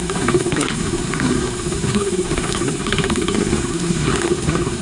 This is the sound of Elizabeth Johnston - AKA Shetland Handspun - spinning Shetland wool on an old Shetland wheel. Elizabeth Johnston produces outstanding handspun wool which she dyes with natural dyes such as madder and indigo. Elizabeth gets the best fleeces that she can through the Shetland Woolbrokers; once she has a few really nice fleeces, she hand spins and then dyes them. This is because it causes less damage to the wool fibres if they are spun before being dyed, rather than the other way around. As well as being an amazing spinner and dyer, Elizabeth is a talented knitter. I loved the afternoon that I spent with her, listening to her spinning wheels, talking about the rhythm and whirr of wheels, and looking through all the gorgeous hanks of handspun she had in her studio. In this recording, she is spinning wool and I am moving my microphones around the different parts of the wheel.
Shetland, Shetland Islands, UK, 7 August